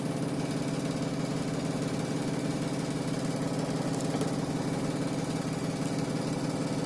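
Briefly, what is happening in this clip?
Baby Lock Altair 2 computerized sewing machine stitching a seam on quilt fabric at a steady speed.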